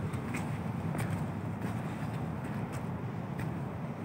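Footsteps on a dirt forest path strewn with dry fallen leaves: soft crunches and clicks at a walking pace, over a faint low rumble.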